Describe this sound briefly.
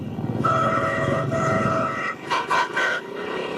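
Horns honking on a line of passing cruiser motorcycles, over the engines running.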